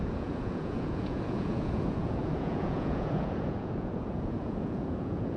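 Ocean surf breaking and washing up a sandy beach in a steady rush, with wind rumbling on the microphone.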